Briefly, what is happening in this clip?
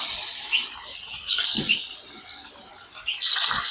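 Lumps of cabbage bhaji (pakoda) batter dropped by hand into hot oil in a steel kadhai.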